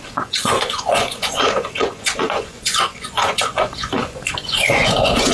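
Close-up wet mouth sounds of someone biting and sucking a soft jelly ball: a quick run of sharp wet clicks and smacks, with a longer slurp near the end.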